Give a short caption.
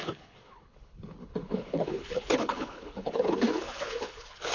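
Power ice auger running as it drills through lake ice.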